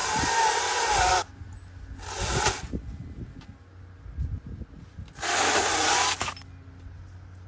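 Palm fronds being cut with a saw: three separate bursts of rasping cutting noise, the first the longest, with a quieter gap after each.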